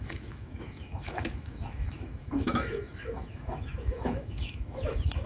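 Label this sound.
ladle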